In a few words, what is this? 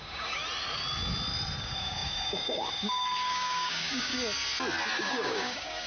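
motor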